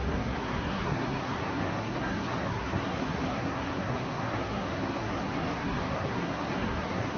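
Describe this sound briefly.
Steady rushing noise of floodwater running down a desert wash, an even wash of sound with no breaks.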